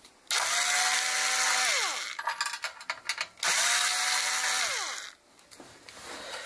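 Cordless drill-driver backing screws out of an oil-filled radiator's plastic end housing: two runs of motor whine, each spinning up, holding steady for about a second and a half, then winding down, with a few clicks between them.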